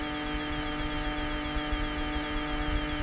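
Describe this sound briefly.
Steady electrical hum made of several constant tones, with a low, uneven rumble underneath.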